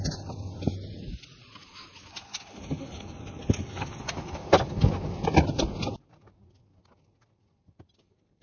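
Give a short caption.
Scattered metallic clicks and knocks from hands handling the metal chassis and parts of an opened UPS, over a steady hiss with a thin high whine.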